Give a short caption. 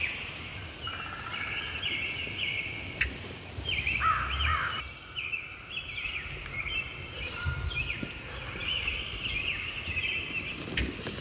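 Songbirds singing in spring woodland: short high chirping phrases repeated again and again, with a low rumble underneath.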